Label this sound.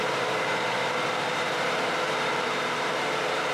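tractor engine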